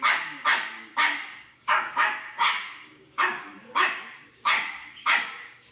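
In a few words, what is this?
dog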